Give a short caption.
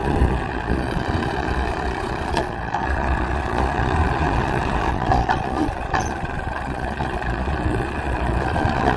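Massey Ferguson 241 tractor's three-cylinder diesel engine running hard under load as it strains to pull a loaded soil trolley bogged in soft sand.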